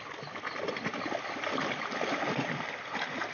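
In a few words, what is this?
fish splashing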